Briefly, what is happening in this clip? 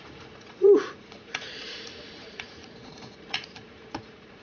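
Screwdriver tightening the central screw on the metal dome of a 12-volt alarm bell: scattered small clicks and a light scrape of metal on metal.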